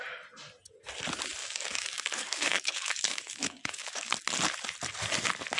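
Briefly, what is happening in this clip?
Plastic bubble mailer being torn open by hand and its bubble-wrap lining crinkled as foil card packs are pulled out.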